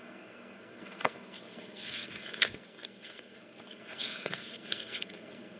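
Paper rustling as a book and its packaging are handled, in two bursts about one and a half and three and a half seconds in, with a few sharp knocks. A steady background hum runs underneath.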